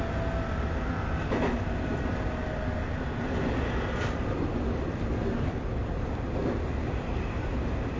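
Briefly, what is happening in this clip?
Electric commuter train running, heard from inside at the front of the train.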